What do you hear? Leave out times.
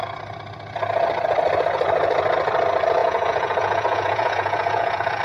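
Sealey SM1302 scroll saw running, its blade cutting through wood.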